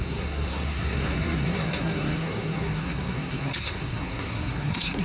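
Oyster fritters deep-frying in a wok of hot oil, sizzling steadily, with a few sharp clinks of a metal ladle against the wok and a low hum underneath.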